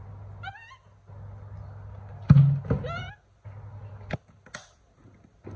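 Baby macaque giving two short, wavering cries that rise in pitch, about one second and two and a half seconds in. There is a loud thunk just before the second cry and a few light knocks after it.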